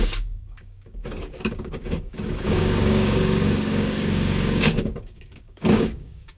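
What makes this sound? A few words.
drill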